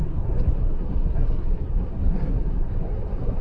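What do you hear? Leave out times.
Steady engine drone and road noise heard from inside the cab of a 2004 International truck cruising at an even speed.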